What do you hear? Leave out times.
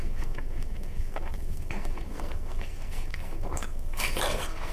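A boy biting into and chewing chunks of raw watermelon, a steady string of short, irregular bite and chew sounds close to the microphone.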